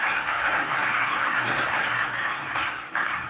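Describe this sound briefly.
Audience applauding.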